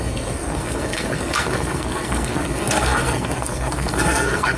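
Pot of Caribbean stew chicken simmering on the stove: a steady low bubbling, with a few light clicks of the pot and utensils.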